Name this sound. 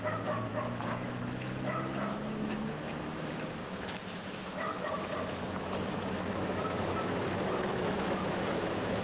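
van engine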